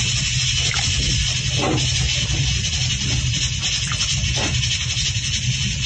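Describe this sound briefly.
Silicone spatula stirring radish soup in a pot, with a couple of soft taps against the pot, over a steady faint hiss.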